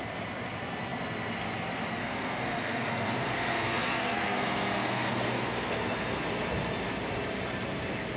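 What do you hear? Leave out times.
Street traffic noise.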